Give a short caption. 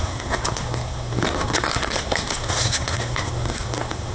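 Tarot cards being shuffled and handled.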